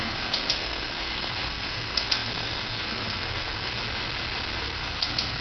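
A few faint computer mouse clicks, mostly in quick pairs, over a steady low hiss.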